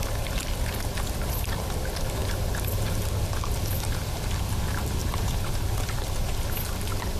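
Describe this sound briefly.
Badgers and foxes crunching and chewing peanuts: many small, irregular crunches and clicks over a steady low rumble.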